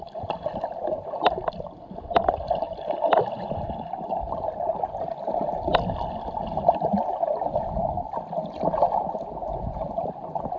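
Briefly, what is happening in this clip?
Muffled underwater sound picked up by a camera held below the surface: a steady rushing of moving water, dotted with many sharp clicks and knocks.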